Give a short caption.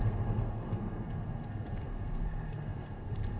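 Car engine running steadily, heard from inside the cabin as a low rumble.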